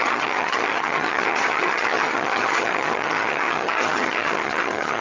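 An audience clapping steadily, the applause easing off slightly toward the end.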